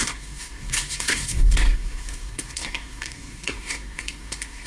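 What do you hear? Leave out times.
Oracle cards being shuffled by hand.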